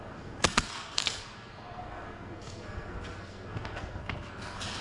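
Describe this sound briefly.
Airsoft gunfire in scattered shots and short bursts, with other players' voices shouting in the background.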